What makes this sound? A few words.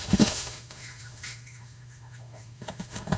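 plastic wrap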